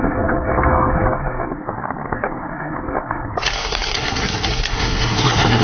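Traxxas X-Maxx electric RC monster truck driving over gravel: its brushless motor whines up and down with the throttle while the tyres crunch and throw stones, with a few sharp clicks. The first few seconds sound muffled.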